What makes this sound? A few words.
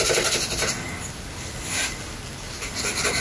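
pencil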